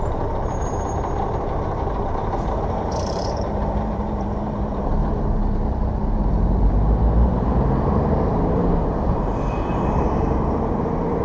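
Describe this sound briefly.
Steady traffic and road noise.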